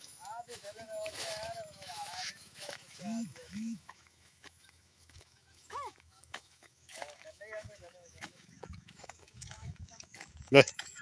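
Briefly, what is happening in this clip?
Barbari goats browsing in scrub: scattered rustling and snapping of leaves and dry stems, with a few short faint calls in the background.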